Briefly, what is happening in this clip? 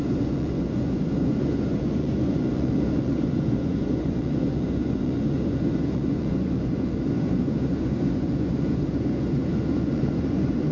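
Steady roar of engine and airflow noise inside the cabin of a Boeing 737 airliner descending on approach, with a faint steady whine above it.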